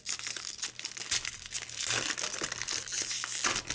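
Foil trading-card pack torn open by hand, the wrapper crinkling and crackling, busiest midway, with one sharp crackle near the end.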